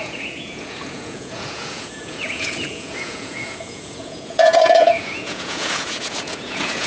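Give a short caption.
A coated camping cook pot and the Primus gas stove it sits on clanking as they are handled, a short ringing knock at a time.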